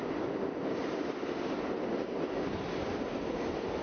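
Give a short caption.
An R42 subway car running through a tunnel, heard from inside the car: a steady rumble of wheels and running gear.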